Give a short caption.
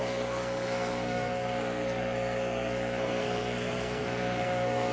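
An engine running at one steady speed.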